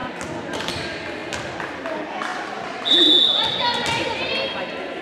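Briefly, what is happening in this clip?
Volleyball bouncing on a hardwood gym floor, with overlapping voices echoing in a large hall.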